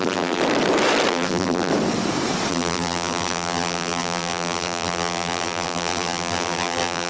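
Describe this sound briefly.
Wind rushing over the open cockpit of a WACO biplane in flight, with its radial engine running underneath.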